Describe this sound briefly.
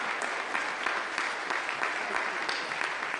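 Audience applauding.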